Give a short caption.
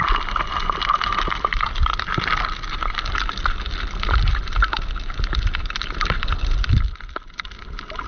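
Underwater sound from a snorkeler's submerged camera: water gurgling and sloshing with irregular low, muffled surges and a steady crackle of fine clicks.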